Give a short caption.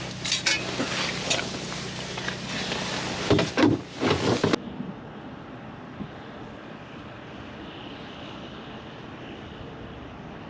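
Splashing and sloshing water in an ice-fishing hole, mixed with handling and rustling in irregular bursts, over a low steady hum.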